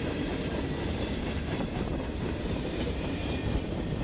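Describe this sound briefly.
Freight cars rolling past on jointed rail: a steady heavy rumble of steel wheels with clickety-clack over the rail joints.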